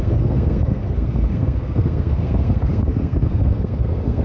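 Wind buffeting the microphone of a motorcycle riding along at about 30 km/h: a loud, low, uneven fluttering noise, with the sound of the moving bike underneath.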